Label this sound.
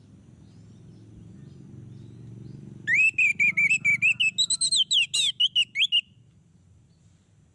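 thrush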